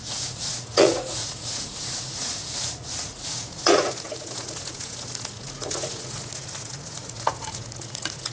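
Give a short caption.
Fried rice sizzling in a wok while a metal spatula stirs, tosses and scrapes it against the pan, in irregular strokes over a steady frying hiss.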